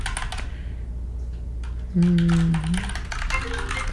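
Typing on a computer keyboard, a quick run of keystrokes at the start. About two seconds in comes a low steady buzz lasting just under a second, and near the end a phone's ringtone starts with short high notes.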